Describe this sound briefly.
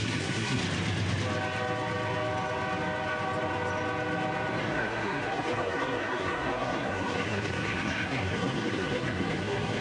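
A BNSF freight train passes close by at speed.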